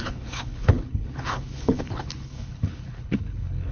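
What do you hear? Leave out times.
Footsteps and knocks as someone climbs off a boat's front deck onto a dock: about six dull thumps, irregularly spaced, over a steady low rumble.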